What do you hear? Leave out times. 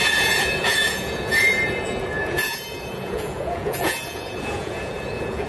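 Passenger train's steel wheels squealing on the rails in several high, whining tones over the rumble of the moving coaches.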